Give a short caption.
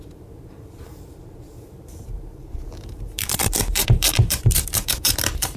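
Hands handling a tablet and its screen protector kit: scattered clicks, taps and rustles of film and packaging.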